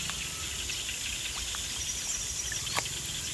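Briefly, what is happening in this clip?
Open-air ambience.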